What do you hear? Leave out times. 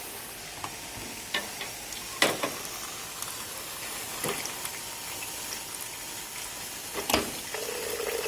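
Beer running from draft tap faucets into glass pitchers with a steady foamy hiss, as the beer lines are drained before cleaning.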